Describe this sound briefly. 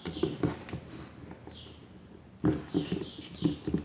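Soft clicks and rustles of hands handling motor wires and fitting heat-shrink tubing onto them.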